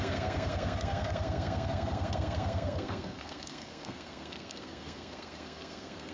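Bus engine idling with a rapid, even throb that dies away about two and a half seconds in. A quieter steady hiss with faint ticks follows.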